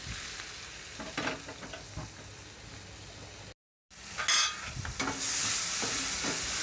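Diced tomatoes and minced garlic sizzling in hot oil in a nonstick frying pan while a wooden spatula stirs them, scraping and knocking against the pan. The tomatoes are being fried soft. The sound cuts out briefly about four seconds in, then comes back with a loud scrape, and the sizzle is louder after that.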